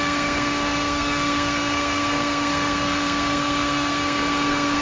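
Audio from a camera on board a flying RC plane: a steady rush of air noise with a constant, unchanging hum from the aircraft's electric motor.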